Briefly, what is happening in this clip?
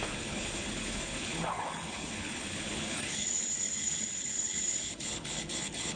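Trumpf CNC punch press running: a continuous mechanical clatter and hiss of air with high whines as the sheet is driven under the head.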